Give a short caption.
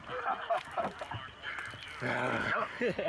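Men's voices yelling and hooting in short, honk-like bursts.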